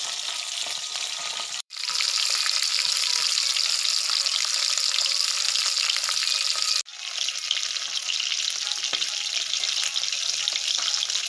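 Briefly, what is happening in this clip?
Two whole common carp sizzling in hot oil in a pan: a steady, crackling frying hiss.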